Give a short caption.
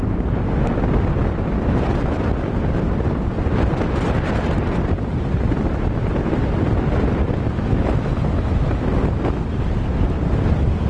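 Steady wind noise on the microphone over the low road and tyre noise of a Volkswagen Tiguan SUV driving along a dirt road.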